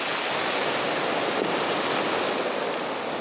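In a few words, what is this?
surf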